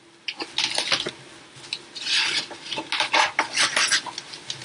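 Pages of a picture book being turned and handled: faint paper rustles and small clicks, with a longer rustle a little over two seconds in.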